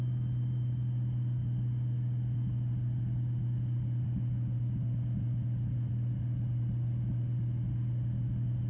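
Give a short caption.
Touring motorcycle riding steadily down a mountain road: an even, constant low rumble of engine and wind, with a faint steady high whine above it.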